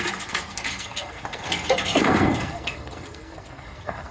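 Men's voices outdoors, talking and calling out, loudest about one and a half seconds in, then quieter.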